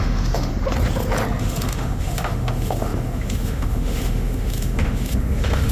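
Knife cutting through an onion held in the hand, making irregular crisp clicks and small taps as pieces drop onto a metal plate.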